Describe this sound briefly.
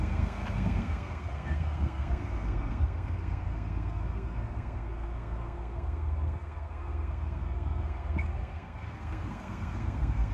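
Heavy diesel engines of a stuck dump truck and a working excavator running under load, the engine note rising and falling as they strain.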